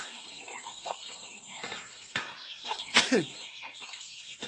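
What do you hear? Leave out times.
A flock of Aseel and fancy chickens, hens with chicks, clucking and peeping continuously.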